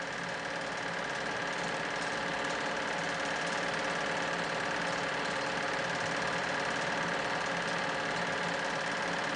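Home-movie film projector running with a steady mechanical clatter from its motor and film-advance mechanism.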